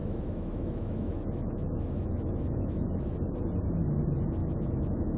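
Steady low rumble of highway traffic with a faint hiss, as picked up by a car's dashboard camera on the roadside. A slightly louder hum comes in about four seconds in.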